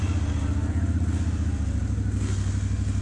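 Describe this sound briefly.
Can-Am ATV engine idling close by.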